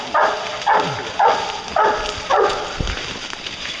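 Hunting hound barking in an even run of five barks, about two a second, stopping near the end.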